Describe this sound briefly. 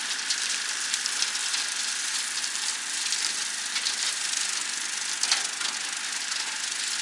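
John Deere 790 compact tractor's three-cylinder diesel running under load with its Bush Hog BH215 rotary cutter spinning and chopping briars and brush: a steady mechanical noise with a held whine and frequent short cracks and snaps.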